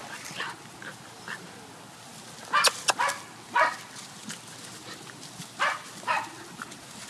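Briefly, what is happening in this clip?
Two 11-week-old puppies yipping and giving small barks as they play-wrestle, in short sharp calls.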